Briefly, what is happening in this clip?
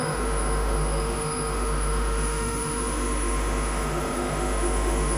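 Steady electrical mains hum, a chord of unchanging tones over a low wavering throb, on the audio of a TV feed that has lost its signal.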